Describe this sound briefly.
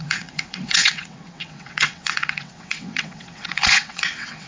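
Hands working on a car's window control switch panel: irregular sharp clicks and taps with short scraping and rustling bursts.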